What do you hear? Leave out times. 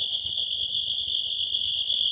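Insects chirping in a steady, high-pitched chorus of rapid trills, like crickets at night.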